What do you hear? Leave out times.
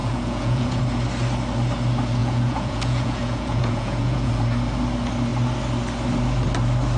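Steady low mechanical hum of a running motor.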